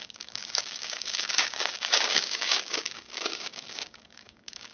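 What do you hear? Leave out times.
Panini Select trading-card pack wrappers crinkling and tearing in near-continuous handling as packs are opened, with a few short pauses.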